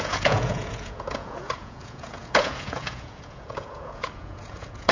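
Skateboard on hard ground: several sharp wooden cracks of the board slapping down, over the rumble of its wheels rolling.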